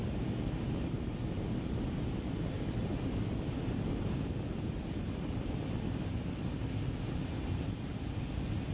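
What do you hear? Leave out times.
A 2000 hp gas-turbine racing jet boat running at speed, heard from inside its cockpit: a steady loud roar of turbine and rushing water, with a steady high whine over it.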